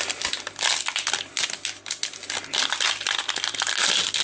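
Foil Pokémon TCG Detective Pikachu booster pack wrapper crinkling and tearing as it is pulled open by hand, in irregular crackles that get louder near the end.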